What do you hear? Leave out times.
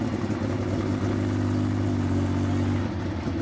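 John Deere 7720 super stock pulling tractor's turbocharged engine at full throttle under load.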